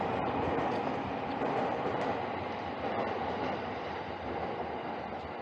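Electric commuter train running past on the tracks, a steady rumbling rush that fades gradually over the last few seconds as it moves away.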